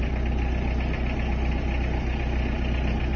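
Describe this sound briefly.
Mitsubishi L300 pickup running in gear with its rear axle raised on blocks, the rear wheels spinning free. The engine and drivetrain give a steady hum and rumble, the test for rumbling rear wheel bearings or differential.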